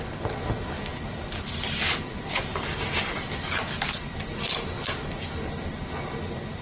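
Paper rustling and crinkling from stickers and a planner page being handled, followed by a run of short sharp clicks and taps, the two loudest about four and a half seconds in.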